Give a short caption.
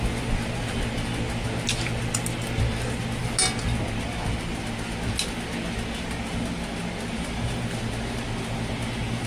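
A metal spoon scraping and tapping on a plate as rice and fish are eaten, in a few scattered clicks.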